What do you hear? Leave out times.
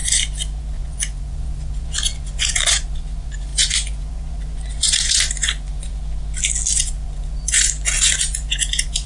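Protective plastic wrap being peeled and crinkled off a small plastic power adapter: a string of short crackles, rustles and sharp little clicks, with gaps between them.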